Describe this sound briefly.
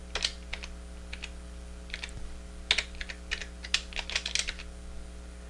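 Computer keyboard being typed on in short, irregular bursts of key presses while numbers are entered, over a steady low electrical hum.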